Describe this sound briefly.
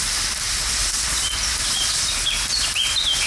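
Wood fire crackling with a songbird singing short chirping phrases, in two spells.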